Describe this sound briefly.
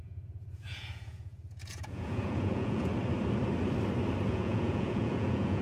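Road noise inside a moving car: a low steady hum.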